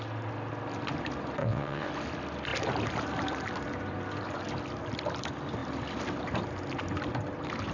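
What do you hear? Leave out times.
Water lapping and splashing against a kayak's hull as it is paddled across a lake, with a few sharp knocks.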